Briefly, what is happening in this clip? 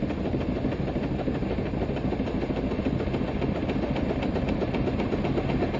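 110 hp Case steam traction engine working under load on a brake, its exhaust beating steadily from the stack.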